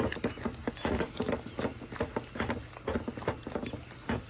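A plastic utensil stirring and mashing guacamole in a plastic bowl: irregular soft wet slaps and knocks against the bowl, several a second, the loudest about a second in and near the end.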